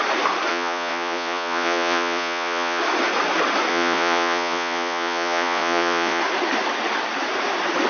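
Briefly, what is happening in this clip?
An even, unbroken rushing noise like running water, with no distinct events in it.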